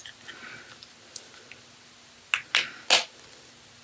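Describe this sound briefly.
Plastic phone cases being handled and snapped off and onto an iPhone: scattered clicks and knocks.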